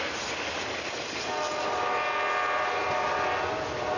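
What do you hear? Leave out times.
Intermodal freight cars rolling past close by, with a steady rumble and clickety-clack of wheels over the rail joints.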